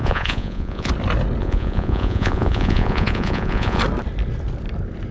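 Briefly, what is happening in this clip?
Kick scooter wheels rolling fast over a tarmac path, a steady low rumble with scattered clicks and rattles from bumps in the surface, and wind buffeting the microphone.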